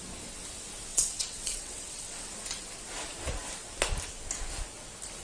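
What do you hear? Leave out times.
Eating sounds: wet mouth smacks and chewing, with scattered short clicks, as chicken curry and rice are eaten by hand from steel plates.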